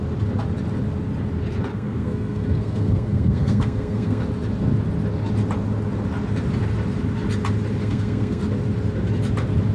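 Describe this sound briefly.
John Deere 1052 combine harvester running under load as it cuts and threshes grain, with a regular ticking from its machinery, growing slowly louder as it approaches.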